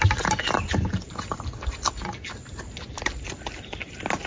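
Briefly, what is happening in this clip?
Foxes eating close up from a metal bowl: irregular chewing, crunching and clicking of food and bowl.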